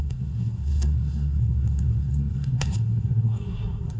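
Basketball trading cards being handled and slid from the front of a stack to the back: a few small sharp clicks and light rustles over a steady low hum.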